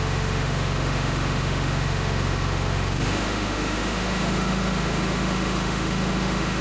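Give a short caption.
Tractor engine running steadily.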